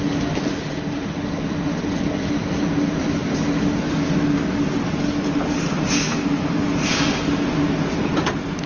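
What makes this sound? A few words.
train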